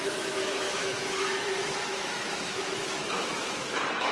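An ice stock (Eisstock) sliding down the ice rink, a steady grinding noise in the echoing hall, which grows louder near the end.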